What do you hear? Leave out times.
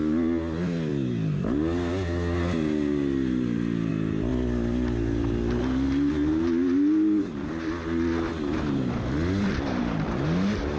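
Motocross bike engine heard from on board, revving up and down as the rider accelerates, shifts and rolls off between corners.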